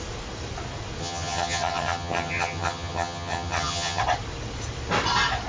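Pencil with a soft B graphite lead scratching faintly across heavy Arches watercolour paper in short quick strokes, in clusters from about a second in and again near the end.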